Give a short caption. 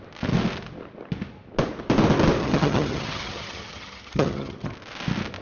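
Consumer fireworks going off.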